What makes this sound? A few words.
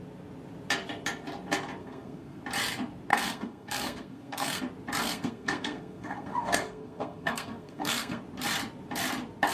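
ratchet wrench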